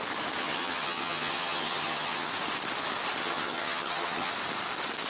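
Steady rain in a rainstorm falling on a wet asphalt street and on an umbrella held overhead: an even hiss made of many small drop ticks.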